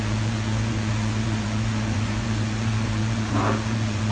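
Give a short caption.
Steady electrical hum and fan noise from a portable electric cooktop heating a pot.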